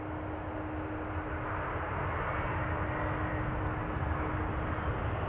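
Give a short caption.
Boeing 737-500's CFM56 turbofan engines spooling up, a jet whoosh growing steadily louder as the aircraft is pushed back by a tug.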